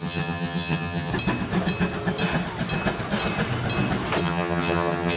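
Steam locomotive running past on the rails, a dense noise of chuffing and clanking, with a level-crossing bell ringing about twice a second.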